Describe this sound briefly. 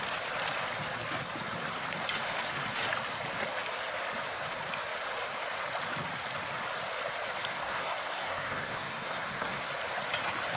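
Shallow river running steadily over stones, with a few short knocks and clicks scattered through.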